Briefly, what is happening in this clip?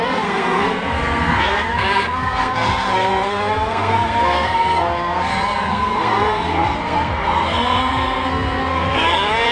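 Several 1/5-scale gas-powered RC trucks, Losi 5IVE-T class, racing together, their small two-stroke engines revving up and easing off over and over, the overlapping whines rising and falling as they accelerate and slow for the turns.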